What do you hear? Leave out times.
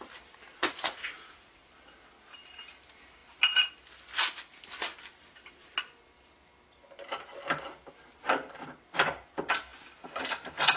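Ratchet wrench clicking as bolts are tightened down on a trolling-motor mount bracket on a jack plate. A few separate clicks and knocks come first.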